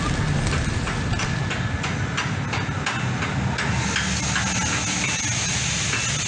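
Stick (arc) welding on a concrete mixer's frame: the arc crackles and sizzles unevenly over a steady low hum, turning to a steadier hiss about three and a half seconds in.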